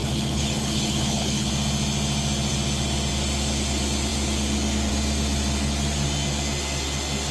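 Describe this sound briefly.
Dual-action orbital polisher running steadily with a foam pad on car paint, a constant motor hum that wavers slightly as the pad is moved and pressed.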